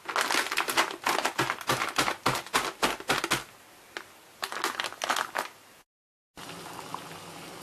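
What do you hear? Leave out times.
Plastic wrapper of a Samyang Hot Chicken Flavor ramen packet crinkling in a hand as it is handled and opened.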